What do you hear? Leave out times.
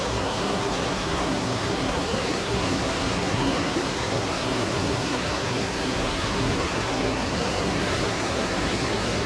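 Rapids of a fast river rushing over and around boulders: a steady, loud white-water noise.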